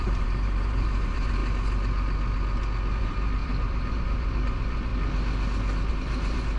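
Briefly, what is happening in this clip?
Diesel engine of a Chenglong 375 truck running steadily, heard from inside the cab while driving slowly.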